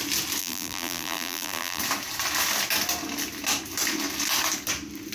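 Irregular clicks, taps and rustles of kitchen utensils and steel bowls being handled, with a faint steady hum underneath.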